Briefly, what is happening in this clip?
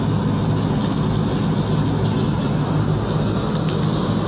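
A small pump circulating water through plastic tubing into a benchtop ultrasonic cleaner: a steady electric hum with running water.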